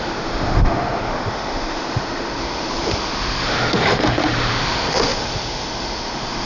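John Deere compact tractor's diesel engine idling steadily while a plastic shovel scrapes up frozen manure and dirt and tosses it into the steel loader bucket. A knock comes about half a second in, and a cluster of clattering hits comes around three and a half seconds in and again a second later.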